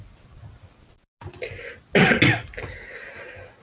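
A person coughing twice in quick succession about halfway through, followed by a short breathy trail.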